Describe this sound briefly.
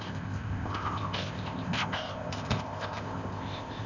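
Scrap metal being unloaded by hand and dropped onto a pile: irregular clanks, knocks and rattles of sheet metal and wire shelving, over the steady hum of an idling engine.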